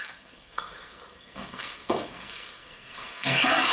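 Serving spoon scooping sautéed piquillo peppers and prawns in oily sauce from a frying pan: a few faint clicks, then a louder wet, squelching scrape near the end.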